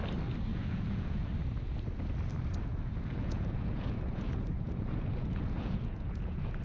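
Wind buffeting the microphone of a camera mounted outside a moving car, a loud steady rumble, with the hiss of tyres on a wet road and scattered small ticks.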